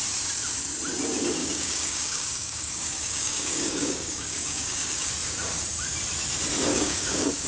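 Harbor Freight paint sprayer's gun spraying a fine fan of liquid onto a truck's door panel: a steady, high hiss of spray striking the paint.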